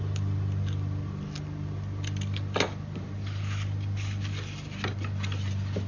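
Handling of stiff cardstock and a small craft tool: scattered light clicks and paper rustling, with one sharper click about two and a half seconds in, over a steady low hum.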